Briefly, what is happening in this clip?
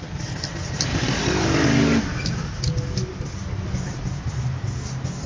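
Aerosol spray paint can hissing in short, broken bursts over a steady low rumble of street traffic.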